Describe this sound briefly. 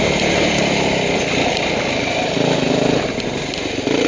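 Off-road rally motorcycle engine heard on board while riding a gravel single track. The engine note rises and eases off again and again as the throttle is worked.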